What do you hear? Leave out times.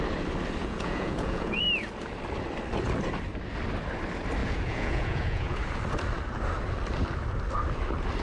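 Mountain bike descending a dirt and gravel track at speed: steady wind rush on the camera microphone over the continuous rattle and crunch of tyres and frame on the rough ground.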